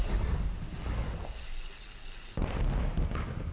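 Loud rushing rumble with a heavy low buffeting, the noise of a BMX riding fast on the ramps close to the microphone. A sharp knock breaks it about two seconds in, and the rumble carries on after it.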